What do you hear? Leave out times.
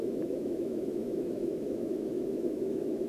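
Receiver hiss from a homebrew SST 20-metre QRP CW transceiver being tuned across a quiet band. The steady band noise is squeezed into the narrow low audio passband of the CW filter and comes through an external amplifier and speaker.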